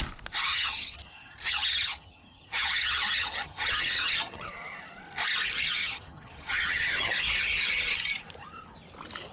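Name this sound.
fish splashing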